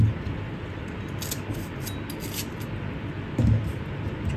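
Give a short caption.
Kitchen handling sounds.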